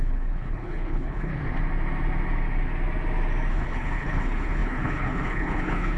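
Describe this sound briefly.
Massey Ferguson 6499 tractor's six-cylinder diesel engine running steadily on the move, heard from inside the cab, with a strong low drone.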